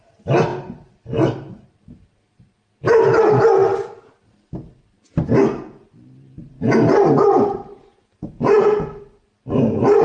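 Dog barking repeatedly, in loud separate barks with short gaps, several of them drawn out to about a second.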